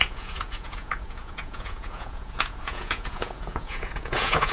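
Comic book pages being flipped and handled: soft paper rustling with scattered light ticks, and a louder rustle near the end.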